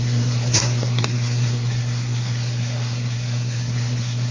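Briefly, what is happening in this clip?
A steady low hum from a running machine.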